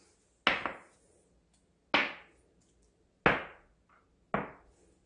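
Small glass prep bowls being set down on a silicone pastry mat, five sharp knocks spaced about a second or so apart.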